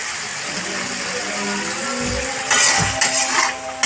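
Beef skin in chili sauce sizzling in a wok, then near the end a long metal spoon scrapes and stirs against the wok in several rough strokes.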